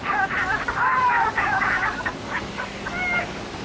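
People laughing at a joke: a run of short, choppy laughs that thins out and fades over the few seconds.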